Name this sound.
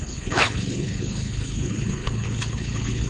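insects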